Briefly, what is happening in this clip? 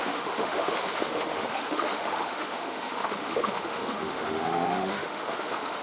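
Stream water flowing steadily, a continuous rushing.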